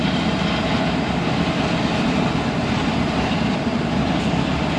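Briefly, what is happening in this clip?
Double-stack intermodal freight train rolling past: a steady rumble of container cars' wheels on the rails, heard from inside a car.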